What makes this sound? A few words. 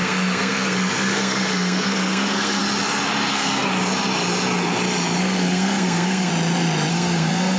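tractor engine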